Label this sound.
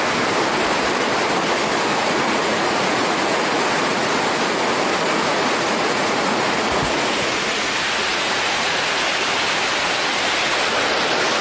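stream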